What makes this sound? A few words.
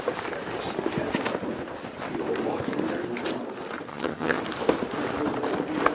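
voices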